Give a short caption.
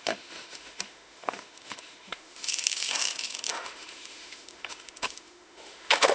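Gimbap-making handling noises.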